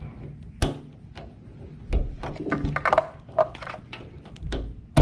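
Fingers working the plastic retaining clip on a motorcycle fuel-line quick-connector: scattered clicks and scraping, with one sharp click about four and a half seconds in.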